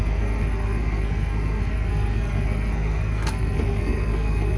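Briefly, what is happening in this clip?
John Deere 7820 tractor's six-cylinder diesel engine running steadily under way, heard from inside the cab as a constant low drone.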